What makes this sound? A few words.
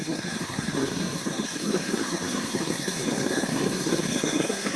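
electric motor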